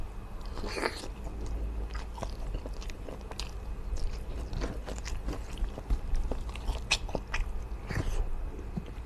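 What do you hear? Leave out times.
Close-miked eating sounds from a man eating rice and fried fish with sambal by hand: steady chewing, biting, lip smacks and wet mouth clicks.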